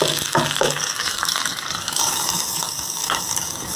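Hot-oil tempering of cumin, dals and curry leaves sizzling steadily as it meets the ground coconut chutney. A few sharp clicks come from the spoon and pans.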